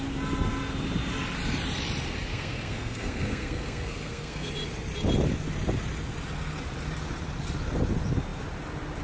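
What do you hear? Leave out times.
Highway traffic: lorry and car engines and tyre noise running steadily.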